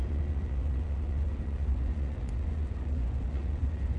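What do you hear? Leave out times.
Steady low rumble of a Tokaido Shinkansen N700A train running, heard inside the passenger cabin.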